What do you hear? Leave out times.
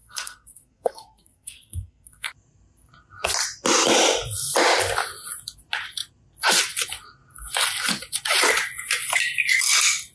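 Hands squeezing and pulling apart soft slime clay.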